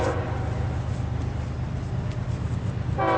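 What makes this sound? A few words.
train horn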